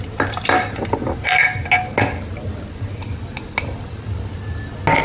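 Ice cubes and a glass clinking and knocking in a short run of sharp clicks, some briefly ringing, as sparkling water is opened and poured over ice. Near the end a handheld frother starts up in the glass with a fast, steady buzz.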